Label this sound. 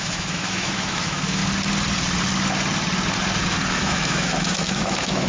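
engine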